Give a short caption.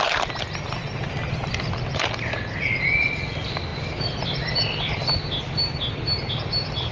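After a moment of silence, outdoor ambience starts suddenly: birds chirping and calling over a steady low background rumble.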